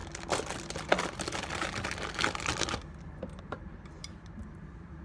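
Clear plastic bread bag crinkling and rustling as slider rolls are handled, for about three seconds, then a few light clicks and taps of plastic.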